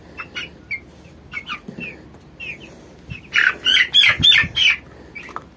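13-day-old broiler chicks peeping: scattered short peeps, with a run of louder peeps about three and a half seconds in.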